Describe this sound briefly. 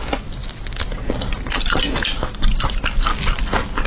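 Close-miked chewing and crunching of spicy crayfish tails, with crackling as the shells are pulled apart by hand.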